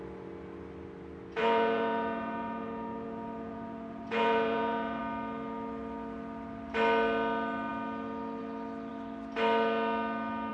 Wil, Switzerland - Street sounds and 8am church bell
Wil waking up on a Sunday morning. Cars passing, mopeds and the 8am church bell.
24 May 2012